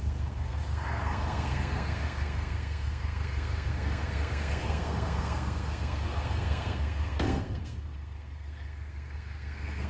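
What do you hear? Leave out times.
Diesel dump truck engine running with a steady low rumble as the truck manoeuvres.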